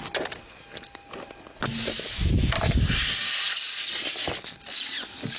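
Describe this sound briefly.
Pressurised air hissing out of a punctured car tire around the plug insertion tool as it is pushed into the hole.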